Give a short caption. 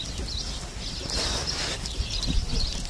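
Horses' hooves thudding and scuffing in snow as the mares play and canter, with a few sharper knocks. A steady chatter of small birds chirping runs behind.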